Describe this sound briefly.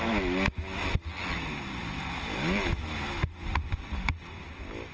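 Dirt bike engine heard from on board while lapping a motocross track, revving up and falling off again and again as the rider accelerates, shifts and rolls off. Wind buffets the microphone as a low rumble, with a few sharp knocks from the bumps.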